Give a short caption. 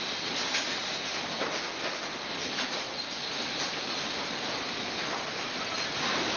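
Sawmill machinery running as chain conveyors carry sawn pine boards.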